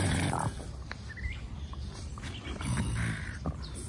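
A raccoon caught in a wire cage trap gives a short, loud growl lasting about half a second, then a softer one about three seconds in.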